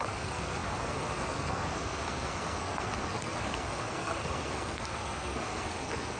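Steady heavy rain falling, with a couple of brief sharp taps standing out, the loudest about two and a half seconds in.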